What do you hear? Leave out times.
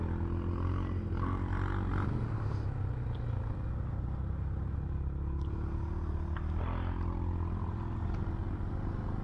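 ATV engine running steadily under load on a snowy downhill track, its pitch rising and falling a few times as the throttle changes.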